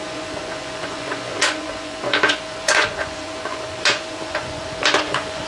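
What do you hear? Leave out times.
Small wooden blocks set down one by one on a wooden workbench and into a wooden jig: light wooden knocks and clicks, about a dozen, at uneven intervals, over a faint steady hum.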